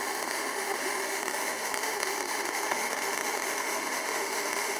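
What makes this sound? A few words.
welding arc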